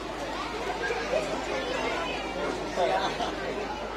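Background chatter: several people talking at once, with no single voice standing out.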